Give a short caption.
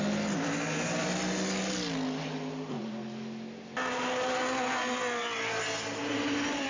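GT race car engines at full throttle: one car accelerates away through the gears, its note climbing and dropping at about three upshifts. After two abrupt edits, more race cars pass close by, their engine notes rising and falling.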